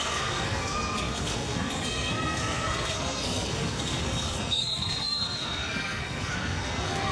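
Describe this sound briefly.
Basketball game noise in a large echoing gymnasium: players and bench voices calling out.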